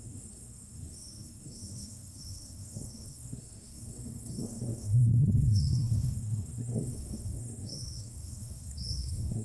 Summer storm arriving bringing some cooler weather